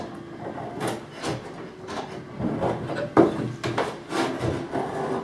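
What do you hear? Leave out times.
Wood-and-metal clamps being fitted onto a cello's rib structure and their wing nuts screwed down: scattered clicks, knocks and rubbing of wooden blocks and threaded rods against the ribs and bench.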